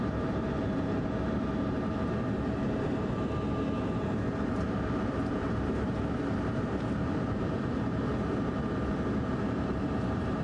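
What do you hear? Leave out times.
Cabin noise inside a Bombardier CRJ-200 regional jet in flight: the steady hum of its rear-mounted General Electric CF34 turbofans mixed with air rushing past the fuselage, with a few steady whining tones over it.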